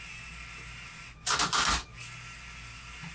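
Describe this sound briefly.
LEGO MINDSTORMS Robot Inventor MindCuber-RI robot working a Rubik's Cube.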